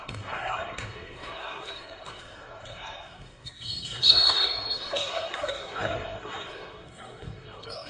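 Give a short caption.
Live basketball game sounds in a gymnasium: the ball bouncing on the hardwood court and indistinct voices from players and the bench.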